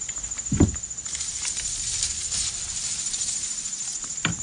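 A steady high-pitched buzz of insects, with one loud low thump about half a second in and a soft rustle a little later.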